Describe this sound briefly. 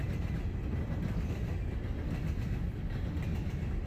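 Norfolk Southern coal train's open-top hopper cars rolling steadily past close by, loud and even, with the rhythmic clickety-clack of steel wheels over the rail joints.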